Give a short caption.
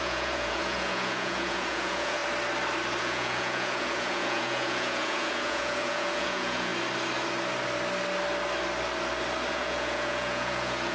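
U-Sand four-disc floor sander with 80-grit discs running on a hardwood floor, a steady hum and whir, together with the shop vacuum hosed to it pulling away the dust.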